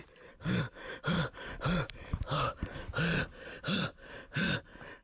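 A man panting hard with a voiced, groaning 'ah' on every breath, a steady rhythm of about three breaths every two seconds, each rising and falling in pitch.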